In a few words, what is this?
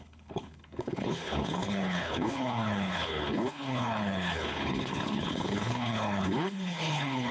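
dirt bike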